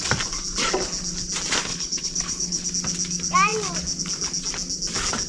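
Steady, high-pitched insect chorus with a rapid pulse, with scattered short knocks and one brief falling call about three and a half seconds in.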